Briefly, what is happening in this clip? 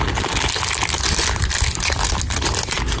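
Packaging crinkling and rustling as it is handled and opened: a dense run of small crackles.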